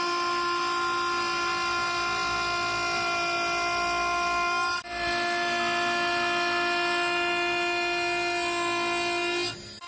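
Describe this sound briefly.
End mill in an Ox CNC router's spindle cutting aluminium on an aggressive pass, with a loud, steady whine.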